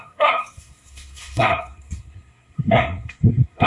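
A dog barking about four times in short, separate barks, with a few low knocks near the end.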